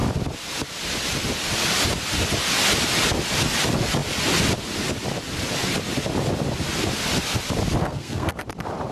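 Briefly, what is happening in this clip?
Gale-force storm wind gusting hard over the microphone, with rough lake waves washing against the shore.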